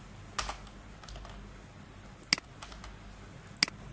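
A handful of separate keystrokes on a computer keyboard, each a short sharp click, spread over a few seconds.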